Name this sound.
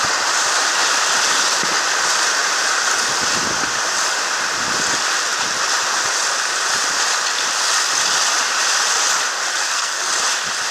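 river rapid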